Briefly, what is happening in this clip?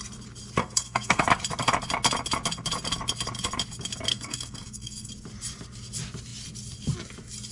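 Hands removing and threading on a metal cartridge transmission oil filter under a compact tractor: scattered metallic clinks, scrapes and clatters in clusters, over a steady low hum.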